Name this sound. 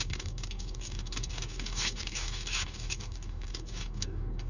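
foil wrapper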